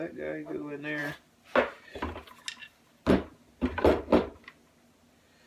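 Sharp metallic clinks and knocks, about six within two and a half seconds, as short steel rod pieces are handled and fitted into a rifle stock's recoil-lug groove.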